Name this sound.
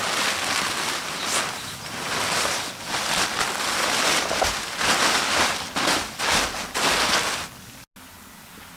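fabric rustling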